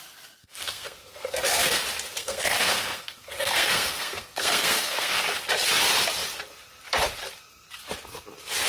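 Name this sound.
dry leaves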